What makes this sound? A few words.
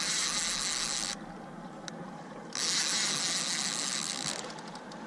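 fishing reel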